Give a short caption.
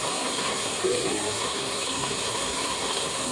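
Pot of pork stew simmering with a steady hiss.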